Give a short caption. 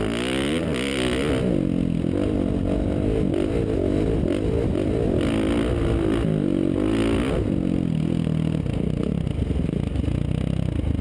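KTM 450 SX-F Factory Edition motocross bike's four-stroke single-cylinder engine being ridden hard, its revs climbing and falling again and again through the gears.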